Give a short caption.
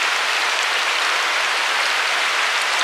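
Steady hiss of water with a few faint, scattered ticks.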